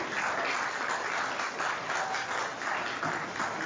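Audience of many people applauding, a dense, steady clapping.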